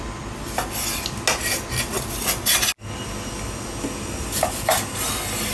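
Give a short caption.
Steel cleaver knocking on a wooden chopping board while slicing tomatoes and a lime: a handful of sharp, widely spaced knocks.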